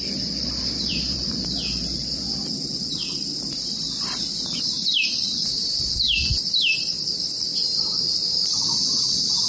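Steady, high-pitched chorus of forest insects, with a bird giving short falling chirps several times over it. The insect chorus grows louder in steps, loudest near the end.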